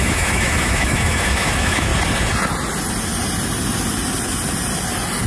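Air carbon arc gouging torch working along a steel column connection seam: a loud, steady hiss of compressed air with the arc's crackle as it gouges out the weld so the connection can be removed.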